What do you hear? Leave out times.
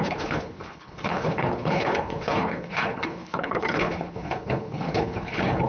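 Spanner working the nut off a bolt that holds a wheelbarrow's thin sheet-steel tray to its tubular frame: a steady run of rapid metallic clicks and knocks, with the tray and frame rattling as the nut is turned.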